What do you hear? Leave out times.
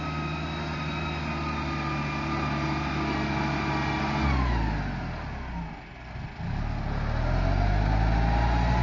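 Diesel farm tractor engine running under load while it pulls a disc plough over dry ground.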